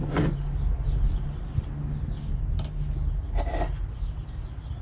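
A few light scrapes and knocks of a metal table-pedestal base and a wooden tabletop being handled and shifted on a plank floor, over a low steady hum.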